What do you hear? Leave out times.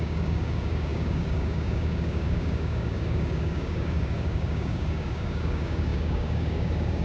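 Steady road and engine drone heard inside a moving car's cabin on a highway.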